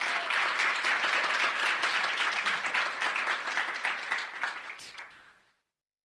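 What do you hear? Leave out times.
Audience applauding.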